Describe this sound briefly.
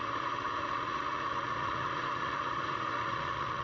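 Motorcycle engine idling steadily at close range.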